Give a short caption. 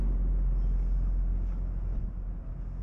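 Outdoor city background noise with traffic from the street below.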